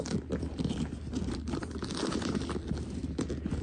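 Close handling noise from a leather handbag with metal chain handles being moved on a quilt: irregular rustling with scattered light clicks.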